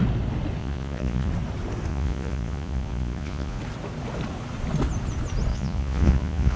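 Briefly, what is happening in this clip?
Wind buffeting the microphone over water lapping against a fishing boat's hull.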